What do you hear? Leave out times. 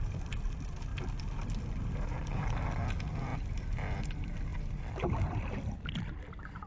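Underwater water noise picked up through a camera housing: a muffled low rush with gurgling bubbles and scattered clicks from a spearfisherman swimming up.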